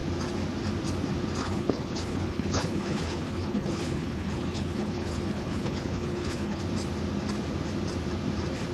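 Dry-erase marker writing on a board in quick short strokes, faint, over a low steady background hum.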